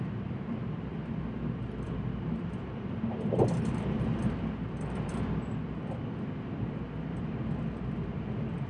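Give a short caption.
Electric train running, heard from inside the passenger car: a steady low rumble and hum with scattered clicks and knocks from the wheels on the track.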